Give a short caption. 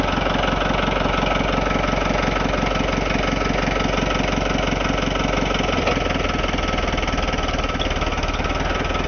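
Tractor engine running steadily.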